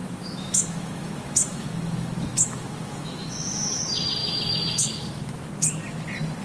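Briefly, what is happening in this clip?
Birdsong from a looped nature-sound track: sharp high chirps and a short buzzy trill.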